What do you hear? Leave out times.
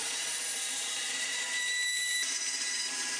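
Record Power bandsaw starting up and running steadily while its blade cuts a series of short kerfs into a limewood blank.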